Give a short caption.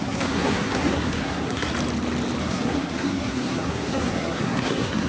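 Boat motor running steadily with a low drone, over the rush of water past the hull.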